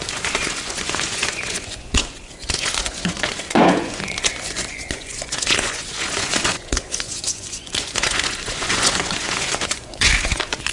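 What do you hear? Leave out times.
Chunks of green-dyed reformed gym chalk crushed and crumbled in bare hands: irregular dry crunching and crackling, with sharper snaps as pieces break.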